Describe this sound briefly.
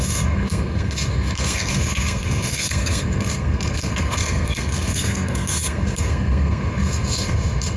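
Green cardstock being folded along its score lines and pressed flat by hand: faint, scattered crackles and rustles of stiff paper, over a low steady hum.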